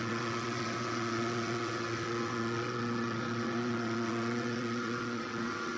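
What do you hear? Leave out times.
Hydraulic power unit of a four-column hot forging press running steadily, a hum made of several held tones with a hiss above it.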